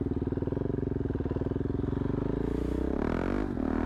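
KTM Duke's single-cylinder engine running steadily under way, heard from the rider's seat. Near the end the revs dip and climb again.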